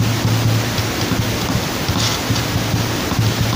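Ballpoint pen writing on paper: faint, irregular little clicks and scratches as the letters are formed, over a faint steady low hum.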